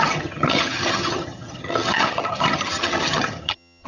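Raw, rinsed potato strips tossed by hand with salt in a stainless steel bowl: the wet strips rub and knock against each other and the bowl in irregular handfuls. A brief cut to dead silence comes near the end.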